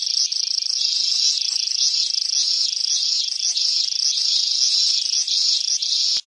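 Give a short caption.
Cicadas singing.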